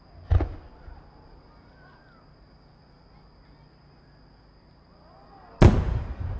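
Fireworks going off: one deep boom, then about five seconds later a louder, sharper boom that rumbles and echoes on for a second or so.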